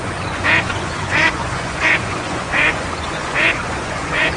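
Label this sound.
duck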